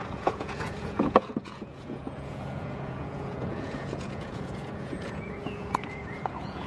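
Scattered sharp knocks and clatters at a wooden feed trough as goats feed from it and a container is handled over it, over a steady background hum.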